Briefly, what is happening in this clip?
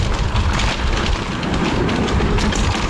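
Wind buffeting the microphone over the tyres of a mountain bike rolling fast down a rocky dirt trail, with frequent clunks and rattles from the bike over bumps and rocks.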